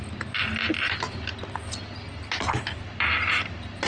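Tarot and oracle cards being picked up and stacked by hand: several light taps and clicks of card on card, with two short swishes of cards sliding over each other.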